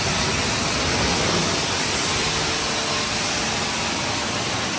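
High-pressure water spray hissing steadily and loudly.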